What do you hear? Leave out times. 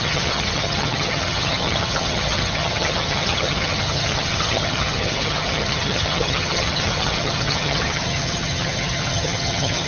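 Small garden-pond waterfall running steadily over stacked stone into the pond water.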